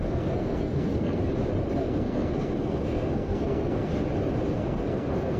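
81-717/714 Moscow Metro train running between stations, a steady loud rumble of wheels on rails and running gear in the tunnel.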